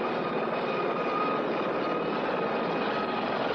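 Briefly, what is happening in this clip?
Helicopter in flight: steady engine and rotor noise with a high whine running through it.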